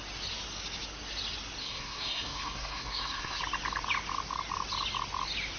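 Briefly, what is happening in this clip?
Jungle nature ambience: frogs and birds calling over a steady high insect drone.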